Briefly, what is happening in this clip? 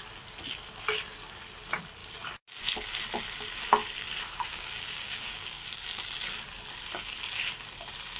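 Fried potato pieces being stirred and tossed in a sizzling chilli sauce in a non-stick pan with a silicone spatula: a steady frying hiss with soft scrapes and taps of the spatula.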